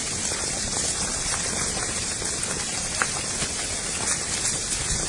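Rockfall: a steady rushing hiss with many small clicks and knocks, as stones and gravel clatter down a scree slope.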